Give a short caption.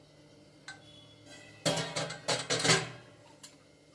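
Steel slotted spoon stirring and scraping grated carrot in an aluminium pressure cooker, knocking against the pot in irregular short clanks.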